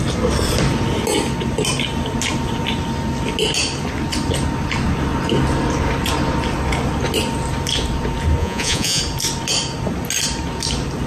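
Metal fork and spoon clinking and scraping against a ceramic bowl while twirling and eating spaghetti: irregular light clicks, a few sharper ones about nine and a half seconds in.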